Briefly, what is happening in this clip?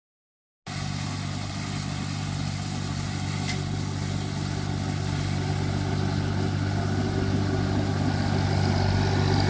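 Compact tractor's engine running steadily at working speed while driving a three-point drum mower through tall grass.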